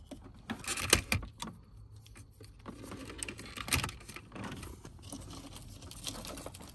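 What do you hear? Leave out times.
Irregular plastic clicks and rattles as wiring-harness connectors are unclipped and pulled from behind the climate control panel of a Mercedes-Benz W166 ML350 dashboard, over a low steady hum.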